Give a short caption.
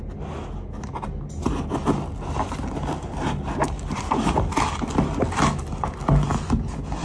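Scissors cutting through packing tape and cardboard on a shipping box.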